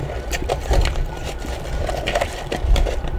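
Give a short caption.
Close-miked crunching of freezer frost and ice chunks being chewed.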